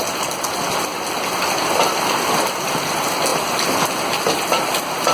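Steady rain falling on a wet concrete roof, with scattered sharp ticks.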